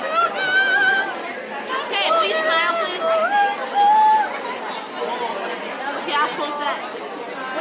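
Young girls' high voices chattering and laughing over one another, several talking at once.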